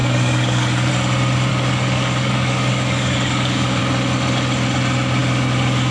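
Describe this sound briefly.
New Holland 8070 rice combine harvester running steadily while it cuts paddy, a loud constant engine drone with a strong low hum.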